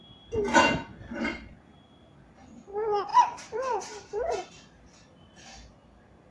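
Infant babbling: two short breathy sounds about half a second in, then a run of short high-pitched coos that rise and fall around the middle.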